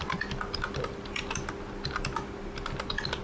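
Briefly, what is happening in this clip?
Computer keyboard being typed on: faint, irregular key clicks coming in quick runs.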